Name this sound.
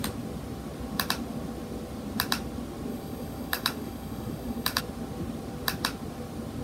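remote control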